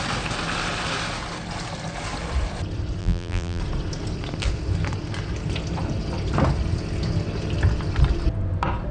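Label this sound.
water tap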